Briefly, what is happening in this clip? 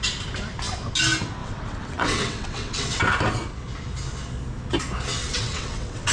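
A section of a car's steel exhaust pipe being worked loose from its hangers, clanking and clinking against the underbody.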